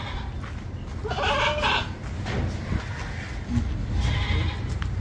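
Buck goat bleating once, a short call lasting under a second, over a steady low rumble.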